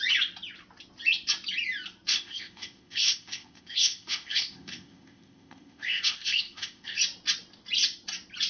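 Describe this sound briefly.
Pet cockatiel and budgerigars chirping and squawking, short high calls coming in quick runs with only a few brief pauses.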